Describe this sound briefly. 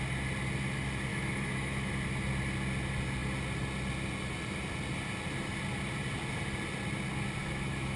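Cessna 172's engine and propeller droning steadily, heard inside the cabin.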